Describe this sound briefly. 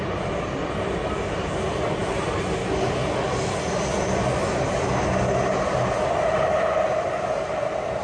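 Singapore MRT train running at speed, heard from inside the carriage.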